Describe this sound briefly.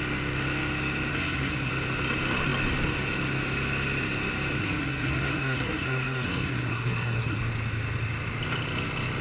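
Polaris ATV engine running steadily while the quad is ridden along a dirt track. Its pitch shifts slightly now and then as the throttle changes.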